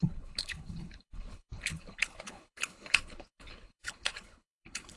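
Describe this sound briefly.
Close-miked chewing and mouth sounds of a person eating with chopsticks, in a run of short bursts with brief gaps of silence between them.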